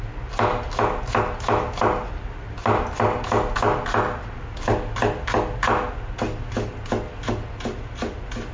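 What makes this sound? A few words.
knife chopping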